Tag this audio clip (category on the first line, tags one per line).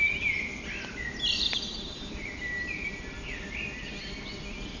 Soundscapes > Nature
phenological-recording
Dendrophone
sound-installation
alice-holt-forest
weather-data
natural-soundscape
field-recording
nature
data-to-sound
raspberry-pi
artistic-intervention